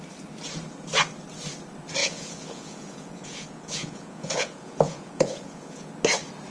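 Wooden spatula scraping and knocking against a non-stick wok while a mince and herb mixture is tossed, in irregular strokes about a second apart.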